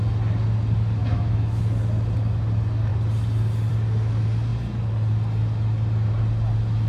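Large engine running steadily, a constant low drone over a wash of background noise, with a faint hiss near the middle.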